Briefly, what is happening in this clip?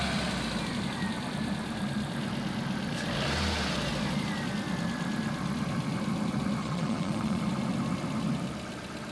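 A 2007 Ford Fiesta's 1.2-litre 16-valve Duratec four-cylinder petrol engine running steadily at idle under an open bonnet.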